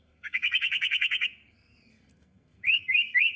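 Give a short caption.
Common iora singing.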